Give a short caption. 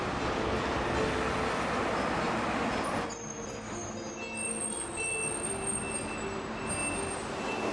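Road traffic on a busy city street: steady vehicle engine and tyre noise with a faint hum.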